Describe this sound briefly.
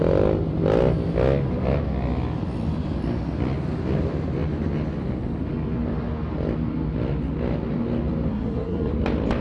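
Motorcycle engines running at low speed in a slow group ride.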